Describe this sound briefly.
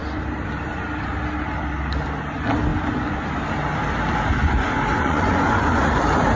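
A car approaching along the road and driving past.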